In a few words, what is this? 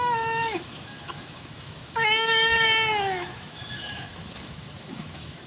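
animal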